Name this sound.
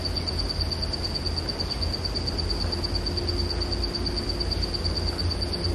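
insect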